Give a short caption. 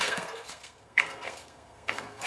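5 hp Briggs & Stratton engine pull-started by its recoil rope, three long pulls and one short one. Each pull cranks it over in a short loud burst, and it doesn't keep running; the carburettor is still not clean enough to run it.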